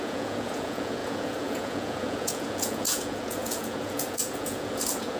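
Crisp fried fuchka (pani puri) shells cracking and crunching as they are broken by hand and chewed: a run of short, sharp crackles starting about halfway through, over a steady low hum.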